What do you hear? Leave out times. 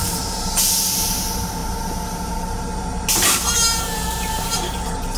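Train lavatory toilet with a stainless-steel bowl going through its flush cycle.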